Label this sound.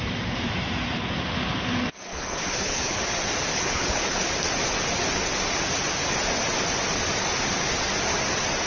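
rain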